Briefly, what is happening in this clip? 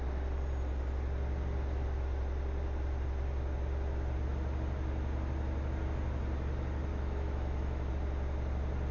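2007 Kenworth dump truck's diesel engine running as the truck drives.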